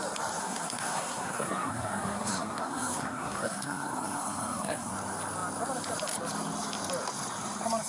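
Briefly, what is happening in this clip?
Steady roadside traffic noise with the low hum of car engines, picked up by a police body camera's microphone.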